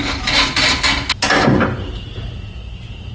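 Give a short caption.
Hands working on battery and starter-solenoid wiring.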